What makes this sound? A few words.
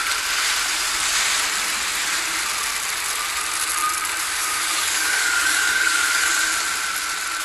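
wind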